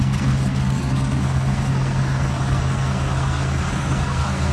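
Steady low hum under a faint even hiss.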